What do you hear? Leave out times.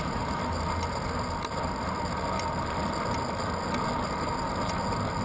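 Bicycle riding noise picked up by a handlebar-mounted GoPro Hero 2: steady wind and tyre noise.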